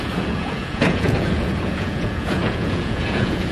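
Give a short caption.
Goods train of steel mineral wagons and a brake van rolling slowly.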